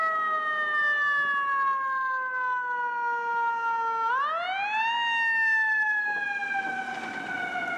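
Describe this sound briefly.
Fire engine siren wailing in long, slow falls in pitch.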